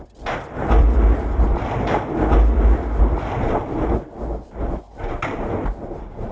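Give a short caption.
Sound-design track made almost entirely from water recordings: a dense, noisy wash full of irregular knocks and clatters, with a deep rumble.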